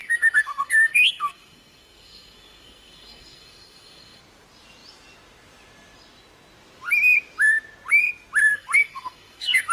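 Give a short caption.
White-rumped shama singing clear whistled phrases.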